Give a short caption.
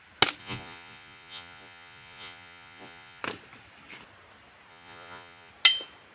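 Machete chopping through jungle vines and brush: irregular sharp chops.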